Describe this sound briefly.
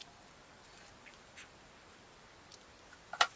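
Sharp clicks and light knocks as a plastic TV remote is handled and set on a wooden table, among soft rustles of tissue paper. The sounds are faint and scattered.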